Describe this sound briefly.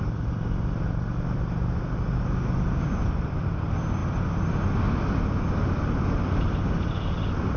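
Honda 650 motorcycle engine running steadily at cruising speed, with heavy wind and road rush over the microphone.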